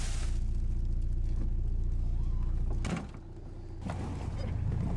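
Car engine running steadily at idle. About three seconds in, a door thuds shut and the engine hum drops away, then builds back as it is heard through the closed cabin.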